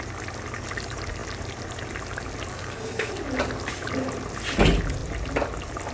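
Pork and coconut milk bubbling steadily as it simmers in a wok, the coconut milk cooking down until it turns oily. A single dull bump about four and a half seconds in.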